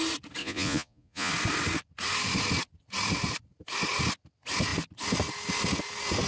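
Bosch cordless drill boring holes through a Sportspal canoe's aluminium hull. It runs in short bursts of under a second with brief stops between them, then a longer run near the end with a rapid chatter as the bit cuts through the metal.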